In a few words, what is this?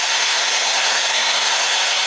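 pipe threading machine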